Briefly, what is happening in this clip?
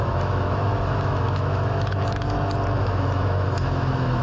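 Pure stock dirt-track race car's engine heard from inside the car, running steadily at moderate revs.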